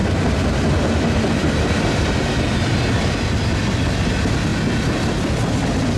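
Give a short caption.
Freight train rolling past: steel wheels of tank cars rumbling steadily on the rails.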